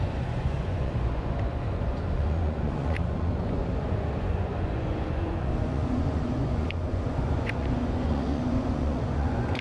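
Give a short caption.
Steady low rumble and hiss of background noise, broken by a handful of sharp clicks.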